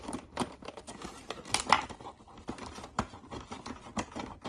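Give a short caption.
Small screwdriver turning out screws through plastic retaining washers in a cardboard box: a run of light clicks, taps and scrapes.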